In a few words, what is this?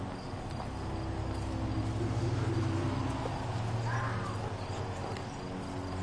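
crickets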